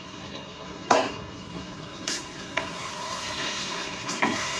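Chicken curry frying in a kadai with a steady sizzle while potato pieces are tipped in and stirred with a metal spatula, which scrapes and knocks against the pan. A sharp knock comes about a second in, and the sizzle grows louder from about three seconds in as the stirring gets going.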